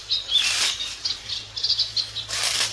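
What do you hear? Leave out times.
Small birds chirping and twittering.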